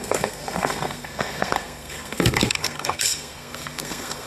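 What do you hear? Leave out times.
Irregular knocks, clicks and crunching.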